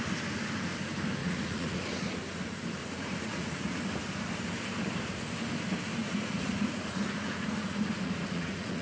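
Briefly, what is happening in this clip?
A Ford 2000 tractor engine runs steadily, driving a New Holland 282 corn sheller through its PTO shaft as ear corn is shelled. The machinery makes a steady mechanical din, and a few scrapes of a steel shovel sound in the wagon bed.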